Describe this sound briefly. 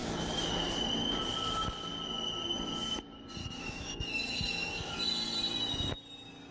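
New York City subway train running into the station with a loud, steady rumble of wheels on rail.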